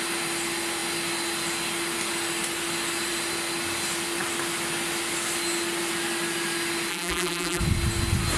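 Shop vacuum running steadily with a constant whine and airflow hiss. Near the end a low rumble comes in and the motor's whine steps slightly higher in pitch.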